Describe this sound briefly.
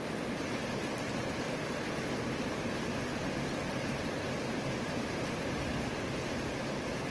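Steady rain falling.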